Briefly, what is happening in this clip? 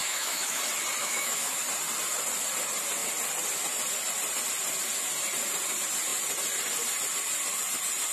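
Large table band sawmill running steadily, its blade cutting through an old, dry timber beam as it is pushed along the table.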